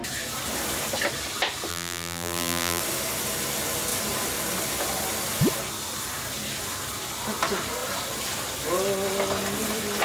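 Kitchen faucet running in a steady stream into a stainless-steel sink during washing up, with a few light knocks in the sink.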